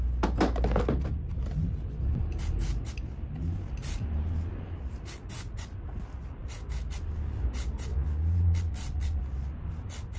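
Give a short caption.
Aerosol chain cleaner sprayed onto a motorcycle drive chain in many short hissing bursts as the wheel is turned by hand, with a low handling rumble underneath.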